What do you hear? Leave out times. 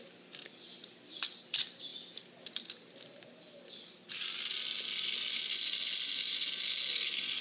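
Small plastic clicks and knocks as an AA battery is fitted into a TrackMaster toy engine's chassis.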